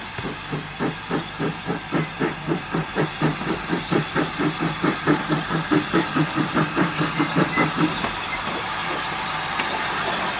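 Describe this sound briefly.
Andrew Barclay No. 10 saddle-tank steam locomotive working a brake van past the platform.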